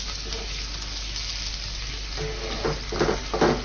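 Egg curry in masala gravy simmering and sizzling faintly in a metal pan, with a wooden spatula scraping and knocking against the pan several times in the last second and a half as the eggs are turned. The gravy, thinned with a little water, is cooking down.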